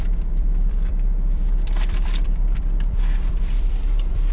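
Steady low rumble of a car idling inside its cabin, with a few brief clicks and rustles on top.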